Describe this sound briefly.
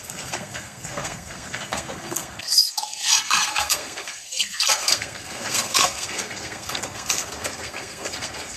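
Cloth rustling and hands handling fresh tandoor flatbread, wrapping it and tearing a piece, with scattered soft clicks and knocks.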